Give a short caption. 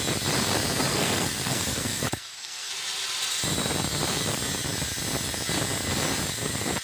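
Angle grinder with a 125 mm, 0.8 mm thin cutting disc slicing through metal bar, with sparks flying.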